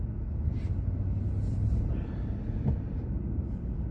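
Car cabin noise while driving slowly: a steady low engine and road rumble heard from inside the car, with one faint click about three seconds in.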